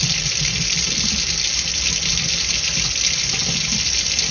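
Water running steadily into a stainless steel kitchen sink and draining through the basket strainer.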